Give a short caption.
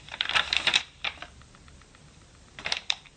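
Paper notebook pages being turned.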